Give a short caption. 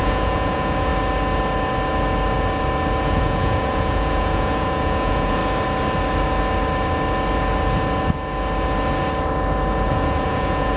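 Ship engines running with a steady drone: a low rumble with several steady humming tones. Wind and water noise lie underneath.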